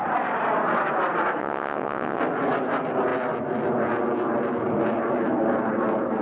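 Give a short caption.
A U.S. Navy F/A-18F Super Hornet's twin General Electric F414 turbofan engines heard from the ground as the jet flies its display: loud, steady jet noise with a slowly shifting tone.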